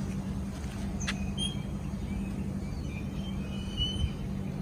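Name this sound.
bird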